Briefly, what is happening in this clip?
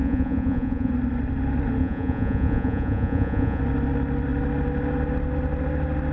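Suzuki Inazuma GW250's 248 cc parallel-twin engine running under way. Its pitch rises slowly and drops back several times over a steady low rumble.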